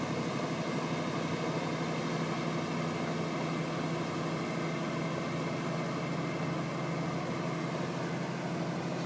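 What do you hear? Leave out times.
A motor vehicle engine running at a steady pitch, a constant low hum with no revving.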